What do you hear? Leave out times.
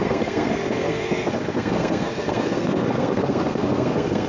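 Kawasaki Ninja 300's parallel-twin engine pulling away from a stop, revving up in two rising sweeps with a gear change between them.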